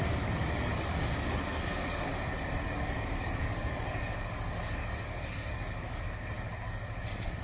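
Class 67 diesel locomotive's EMD two-stroke V12 engine working as the train pulls away, a steady low drone slowly fading.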